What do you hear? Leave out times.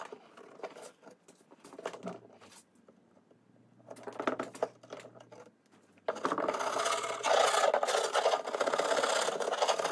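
Hand work with tools on the wooden top of a cabinet.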